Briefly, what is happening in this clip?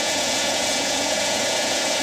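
Homebuilt turbojet made from a turbocharger, burning propane, running loudly with a leaf blower forcing air into its compressor.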